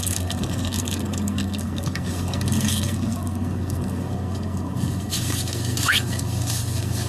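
A person chewing a mouthful of burrito, with faint soft mouth noises over a steady low hum. A brief rising squeak comes a little after five and a half seconds in.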